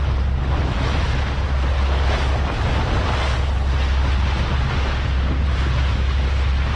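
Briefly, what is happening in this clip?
Small open fishing boat running at speed: the steady low drone of its motor under water rushing past the hull, with wind buffeting the microphone.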